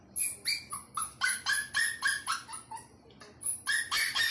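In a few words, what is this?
dog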